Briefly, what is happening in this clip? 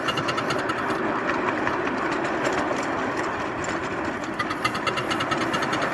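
Garden-scale 2-6-0 Mogul model locomotive running steadily along its track: a continuous mechanical running noise with a fast, fine rhythm, heard from on board the locomotive.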